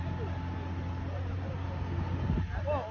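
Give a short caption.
Vehicle engine running steadily in a low hum under scattered crowd voices.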